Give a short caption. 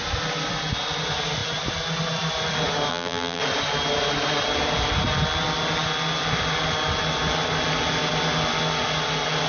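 Hexacopter's six electric motors and propellers buzzing steadily in flight, with a thin high whine over the hum.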